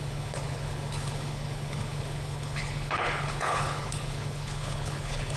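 Creality CR-6 SE 3D printer running with a steady low hum while its nozzle heats for filament loading. Over it are a sharp click under half a second in and two short rustling scrapes a little past two and a half seconds in as the filament is handled and fed toward the extruder.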